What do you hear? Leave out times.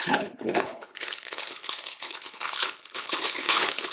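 Plastic packaging being torn open and crinkled.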